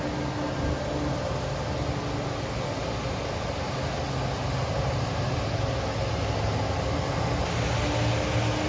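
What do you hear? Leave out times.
NJ Transit ALP-45DP dual-mode locomotive running on its diesel engines as it pulls away.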